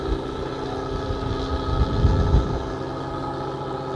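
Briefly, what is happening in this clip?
A fishing boat's engine humming steadily, with strong wind gusting against the microphone in low rumbles several times.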